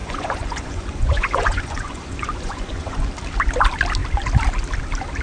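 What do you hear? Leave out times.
Small waves lapping at the water's edge.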